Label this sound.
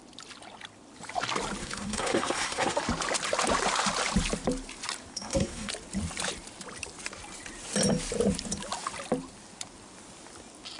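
water splashing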